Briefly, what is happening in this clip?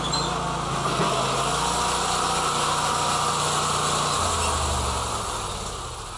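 Riding lawn mower engine running steadily.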